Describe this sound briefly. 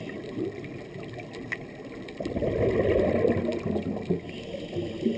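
Surface water lapping.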